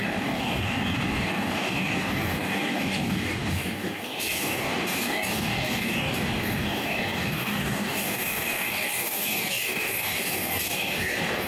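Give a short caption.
Double-stack intermodal freight train's well cars rolling past close by: steel wheels on rail give a loud, steady rumble and clatter. A faint high wheel squeal comes and goes.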